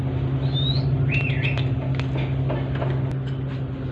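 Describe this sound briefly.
Young green parakeets giving a few short chirping calls while they feed, with a few faint clicks. A steady low hum runs underneath.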